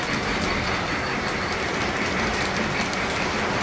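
Model freight train cars rolling past along the track: a steady running noise of wheels on rail with faint light clicks.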